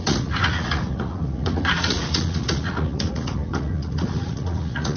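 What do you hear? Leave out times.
Several people typing on laptop keyboards at once: an irregular, fast clatter of key clicks.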